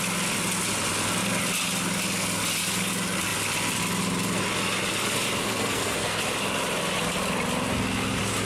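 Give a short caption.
Small single-cylinder gasoline engine of a portable cement mixer running steadily as the drum turns.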